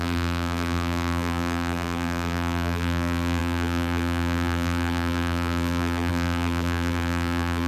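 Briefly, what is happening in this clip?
A machine running with a steady low hum.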